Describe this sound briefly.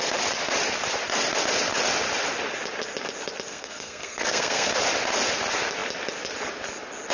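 Black Cat Space Race single-ignition firework firing shells.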